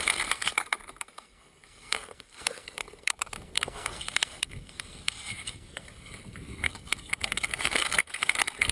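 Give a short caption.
Downhill mountain bike riding over dirt and rock, picked up by a GoPro on the rider: a dense, continuous clatter and rumble of the tyres and the jolting bike.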